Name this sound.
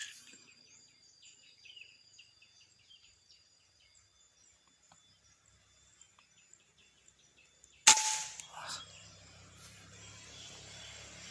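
air rifle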